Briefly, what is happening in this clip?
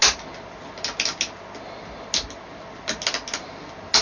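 Sharp metallic clicks from the trigger and selector area of a deactivated Bren light machine gun being worked by hand.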